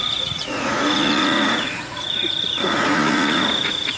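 Low, drawn-out animal calls, each about a second long and repeated about every two seconds, over insects trilling in short steady bursts.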